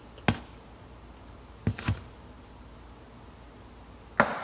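An egg being knocked against the rim of a plastic mixing bowl to crack it: a few separate sharp taps, the loudest near the end, with a brief crackle after it.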